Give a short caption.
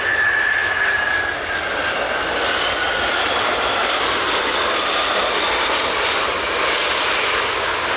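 Bombardier CRJ900's rear-mounted GE CF34 turbofans on a landing.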